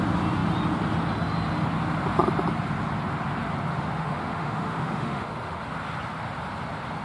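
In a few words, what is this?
road traffic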